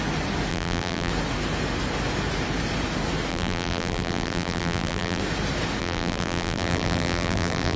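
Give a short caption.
Jute mill machinery running: a loud, steady mechanical din of fibre-processing machines.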